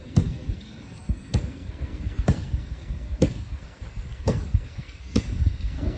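Sharp knocks repeating evenly about once a second over a low rumbling background.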